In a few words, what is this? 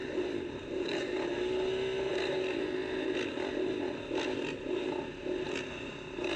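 dirt bike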